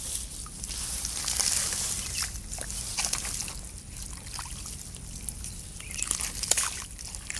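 Hands digging and squelching in wet mud and shallow water, with irregular wet smacks and splashes over the steady trickle of running water in a small channel.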